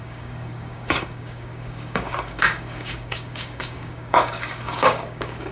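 Kitchen handling noise: a series of about eight sharp clicks and taps as salt is tipped into the bowl and the salt container is handled, the loudest about two and a half and four and a half seconds in, over a faint steady low hum.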